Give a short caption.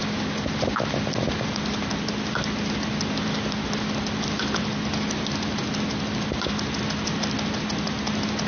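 Hoary bat chewing a mealworm.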